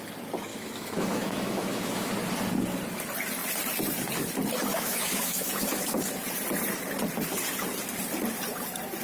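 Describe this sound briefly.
Water lapping and splashing against a plastic sit-on-top kayak, with irregular short splashes and knocks.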